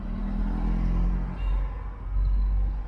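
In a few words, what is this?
car engine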